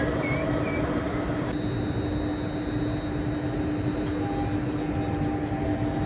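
Double-deck regional train standing at the platform with a steady hum, a few faint high squeaks in the first second, and the train starting to move off near the end.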